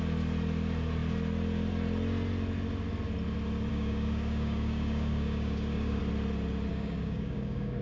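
Polaris RZR Pro XP side-by-side's engine running steadily while driving, its note shifting in pitch a couple of times, around two and a half seconds in and again near the end.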